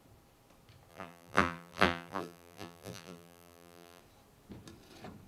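Hand hammer breaking lumps of raw Bizen clay on a concrete block: a run of sharp knocks, the two loudest about one and one and a half seconds in, followed by lighter taps and a short gritty scraping rustle near the end.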